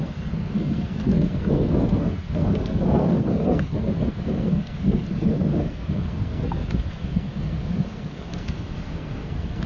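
Wind buffeting the camera microphone: an uneven rumble that gusts louder and softer, with a few faint ticks.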